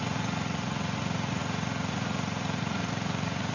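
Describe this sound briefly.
Steady machine hum of a pumping rig running liquid through a Liquid Controls M-7-1 positive-displacement flow meter and a reference meter in series during a calibration run. The pitch and level stay even throughout.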